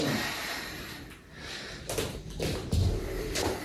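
A person breathing out hard, then scuffs and knocks of someone moving down onto a floor mat, with one loud thump about three seconds in.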